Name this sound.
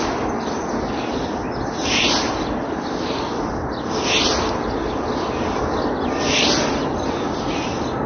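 scythe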